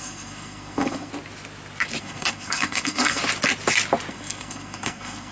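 Paper and craft pieces being handled: a scattered run of light rustles and taps, busiest in the middle.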